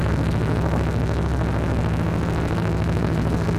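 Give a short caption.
Kawasaki Versys 650's parallel-twin engine idling steadily through an open, unmuffled exhaust pipe, very loud and even throughout.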